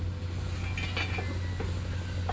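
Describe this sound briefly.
Steady low machine hum.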